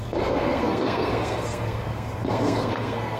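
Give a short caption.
Tennis ball struck by rackets and bouncing on the court during a rally.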